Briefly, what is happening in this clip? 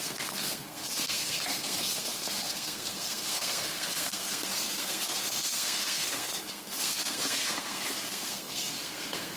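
Plastic wrapping bag rustling and crinkling as a plastic laptop dock is pulled out of it, in uneven bursts with small clicks.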